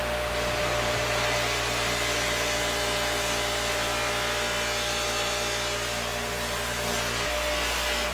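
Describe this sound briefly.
Bauer 8-inch stationary buffer's 3/4 hp motor running at full speed, with sandpaper held against a new cloth buffing wheel: a steady scraping hiss over the motor hum as the sandpaper dresses loose strings off the wheel.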